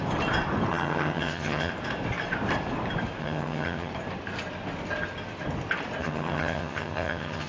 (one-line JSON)
{"title": "Av. Jean Ruet, Le Touquet-Paris-Plage, France - Base nautique - Le Touquet", "date": "2020-02-17 15:30:00", "description": "Le Touquet (Département du Pas-de-Calais)\nBase Nautique - ambiance", "latitude": "50.54", "longitude": "1.59", "altitude": "6", "timezone": "Europe/Paris"}